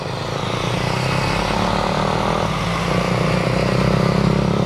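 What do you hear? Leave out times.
Jet airliner engines passing on landing, a steady rumble that swells and fades several times, mixed with passing road traffic.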